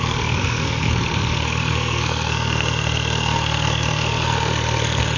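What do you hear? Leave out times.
Eicher tractor's diesel engine running steadily under load, working a rotavator through deep, flooded mud.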